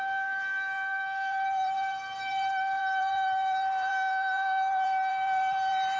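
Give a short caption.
Federal Signal 2001-130 rotating electromechanical outdoor warning siren sounding its steady alert tone for a weekly test, its loudness swelling and dipping slightly as the horn turns.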